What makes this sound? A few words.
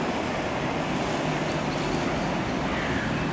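traffic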